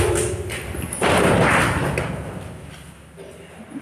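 A group of children doing jumping jacks with an overhead clap: a burst of claps and thuds from landing feet at the start and again about a second later, fading away after each.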